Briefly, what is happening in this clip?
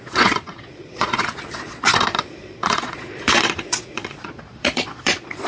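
Plastic DVD case being opened and handled, with an uneven run of sharp clicks and snaps as the disc is worked off its centre hub.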